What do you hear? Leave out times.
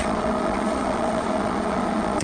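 Five sharp clicks from the controls of an oscilloscope and a homemade op-amp test box being worked by hand.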